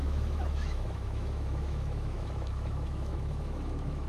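A boat's engine idling, a steady low rumble.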